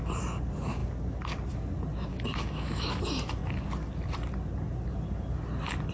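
Dog eating from a stainless steel bowl: irregular chewing and crunching, with small sharp clicks and soft 'hamu hamu' munching noises.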